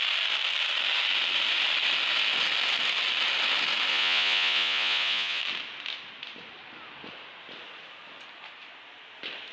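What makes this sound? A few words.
fireworks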